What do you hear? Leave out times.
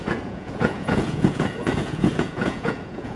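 JR 205 series electric commuter train passing close by.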